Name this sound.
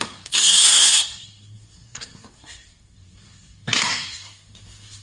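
power tool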